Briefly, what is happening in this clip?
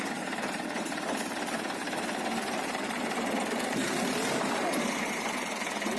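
Small tractor's diesel engine running with a knocking clatter as its front loader scoops and lifts a bucket of sand.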